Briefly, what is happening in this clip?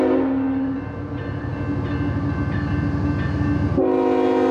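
Freight train's multi-chime locomotive air horn sounding a short blast.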